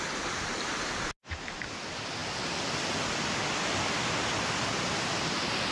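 Mountain stream rushing over rocks, a steady loud rush of water. It cuts out for an instant about a second in.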